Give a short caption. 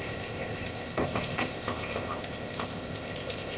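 Thin bamboo slats knocking and tapping lightly against each other and the bamboo bed frame as they are handled: scattered soft clicks.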